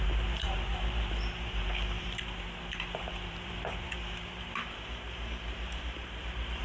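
Close-miked eating by hand: chewing and wet mouth clicks, with a few sharp smacks scattered through, as fried egg and rice are picked up with the fingers and eaten.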